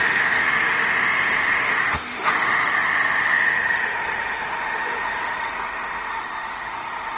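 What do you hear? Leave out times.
Saenz flow bench's vacuum motors pulling air through a Trick Flow small-block Mopar cylinder-head port at 28 inches of depression: a loud, steady rush of air.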